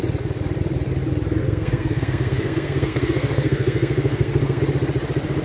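Motorcycle engine running steadily close up, its rapid firing pulses even throughout as the bike rides along.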